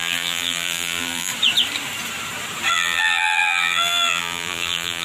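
A rooster crows once, about two and a half seconds in, a call lasting about a second and a half. Short high chirps come and go around it.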